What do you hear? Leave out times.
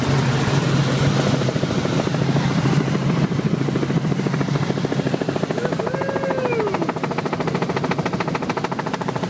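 Light helicopter's engine and rotor heard from inside the cabin in flight.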